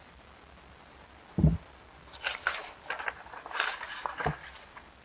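Paper sewing pattern rustling in several short crisp spells as it is lifted and folded back off the fabric. A dull low thump comes just before the rustling and is the loudest sound, and a softer knock follows near the end.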